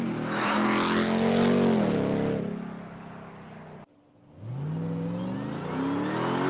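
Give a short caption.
Supercharged 6.2-litre Hemi V8 of a 2021 Ram 1500 TRX driving past at speed in separate takes. There are two fly-bys, each building to a loud peak and dropping in pitch as the truck passes.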